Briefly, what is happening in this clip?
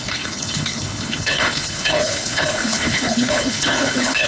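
Chopped onion frying in hot oil in a steel kadai with peanuts and curry leaves, a steady sizzle, with a utensil scraping and clicking against the pan as it is stirred.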